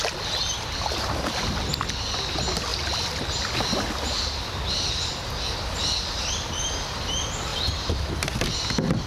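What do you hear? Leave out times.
Kayak paddle strokes, with water splashing and dripping off the blades in irregular bursts, over a steady low rumble of wind on the microphone.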